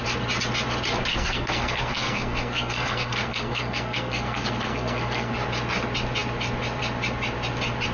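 Maltese puppy panting in quick, even breaths, faint.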